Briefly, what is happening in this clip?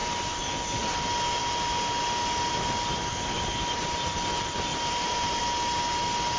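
Bench bandsaw running and cutting through a wooden rake handle.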